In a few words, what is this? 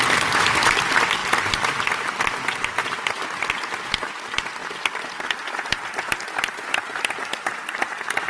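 audience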